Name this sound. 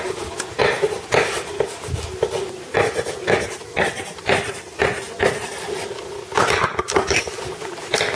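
pencil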